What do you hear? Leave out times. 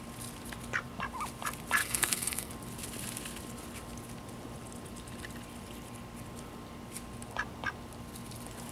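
Pekin ducks dabbling and rooting with their bills in loose soil and leaf litter, a scatter of rustles and clicks.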